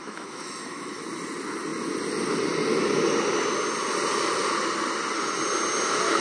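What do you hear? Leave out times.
JetCat 200 model gas turbine in a BVM Ultra Bandit radio-controlled jet, running at low power while it taxis on the ground. It is a steady rushing hiss with a thin high whine that drifts in pitch.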